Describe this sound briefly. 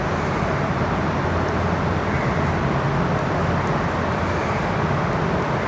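Steady rushing background noise with a faint low hum, even and unbroken.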